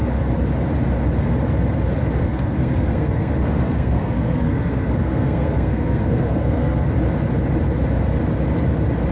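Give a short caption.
Steady engine and tyre noise heard from inside a vehicle cruising at highway speed.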